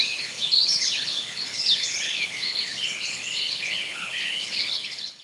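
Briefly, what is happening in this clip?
Songbirds singing, many overlapping chirps and whistles over a faint steady hiss.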